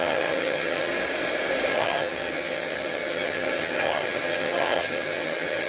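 Countertop blender motor running steadily at speed, blending a thick avocado-and-spinach green smoothie.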